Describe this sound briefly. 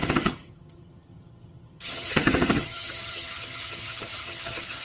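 Power drill/driver running as it drives a screw into wood, in a short run, a pause.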